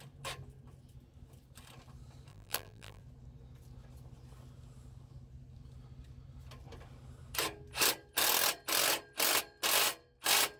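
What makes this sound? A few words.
ratchet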